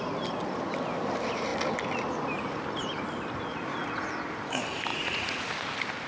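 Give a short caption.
Birds chirping, repeating short falling notes over and over, over a steady rushing background.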